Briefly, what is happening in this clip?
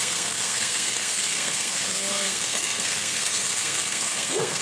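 Minced pork and sliced onion frying in a nonstick frying pan, a steady sizzle, with a wooden spoon stirring through the meat.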